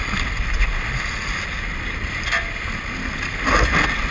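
Farr 30 racing yacht sailing downwind through a jibe: a steady rush of wind and water, with a sharp knock about two and a half seconds in and a louder burst of noise near the end as the sails come across.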